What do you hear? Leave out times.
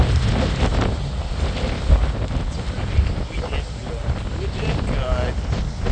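Wind buffeting the microphone on a moving boat out on open water.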